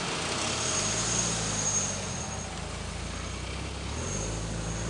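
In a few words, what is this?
car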